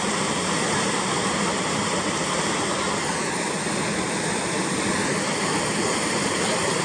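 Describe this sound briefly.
Water rushing through the sluices at the base of a closed wooden canal lock gate, churning into white water in the chamber below as the lock levels: a loud, steady roar.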